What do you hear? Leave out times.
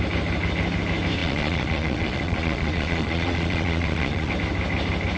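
Foden steam wagon running along the road, heard from on board: a steady mechanical clatter with a fast, even beat from its engine and running gear.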